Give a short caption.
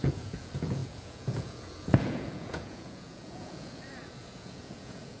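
A string of knocks and clatters.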